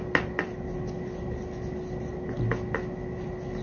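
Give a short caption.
A few light clicks and taps of a paintbrush against a plastic palette as white and red paint are stirred together into pink, some in quick pairs, over a faint steady hum.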